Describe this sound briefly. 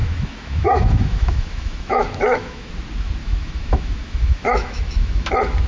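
A dog barking again and again in short runs of quick barks, with pauses between the runs.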